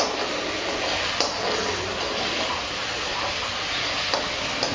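Ginger-garlic paste sizzling in hot oil in a kadai, stirred with a metal spatula that clicks sharply against the pan four times.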